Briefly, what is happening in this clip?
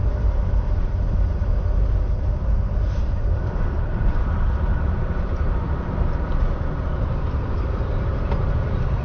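Semi truck driving at highway speed: a steady, heavy low rumble of engine and road noise.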